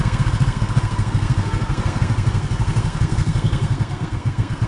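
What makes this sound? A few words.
motorcycle engine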